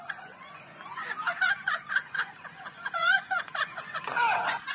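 A person snickering and giggling in a high voice, in short broken spurts.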